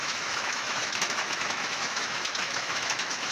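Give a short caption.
Hail and heavy rain falling: a loud, steady hiss of countless small impacts on the ground and street.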